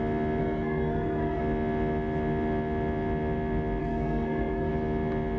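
Airbus A320's jet engines heard from inside the cabin during the climb after takeoff: a loud, steady drone made of several held tones over a rushing noise.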